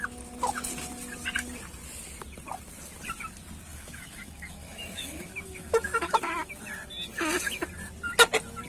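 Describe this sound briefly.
A flock of young chickens clucking in short calls while they peck at the ground. Their beaks strike the dirt in sharp taps, sometimes in quick runs of several.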